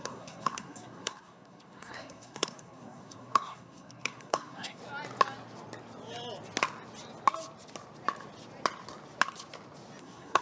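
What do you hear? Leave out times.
Pickleball rally.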